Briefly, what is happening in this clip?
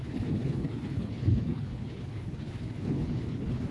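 Steady rain with a continuous low rumble of thunder.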